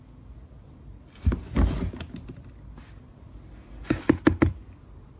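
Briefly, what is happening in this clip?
Plastic swing lid of a small bin clattering as a cat pushes through it, in three short bursts of knocks.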